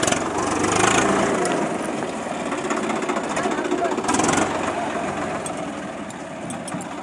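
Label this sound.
tractor engine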